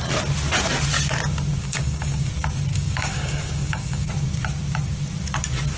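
Light metallic clicks and taps from hands working a drive belt onto a lathe pulley, a dozen or so short, irregular ticks over a low steady hum.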